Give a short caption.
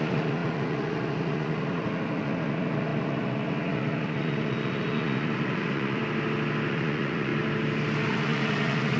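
Fire brigade truck's engine idling steadily.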